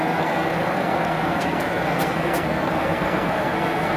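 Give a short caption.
Distant jet aircraft engine noise: a steady rush with a faint whine, and a low hum that fades in and out.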